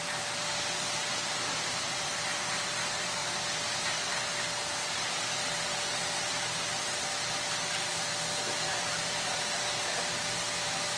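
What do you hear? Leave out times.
Spray-tan airbrush machine's turbine blower running steadily, pushing air down the hose to the handheld spray gun: a constant rush of air with a steady whine.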